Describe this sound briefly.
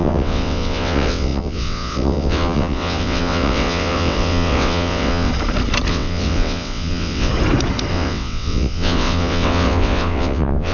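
Mountain bike ridden fast down a dirt jump trail: steady wind rush on the microphone over the tyres rolling on the dirt, with a few brief dips in the noise.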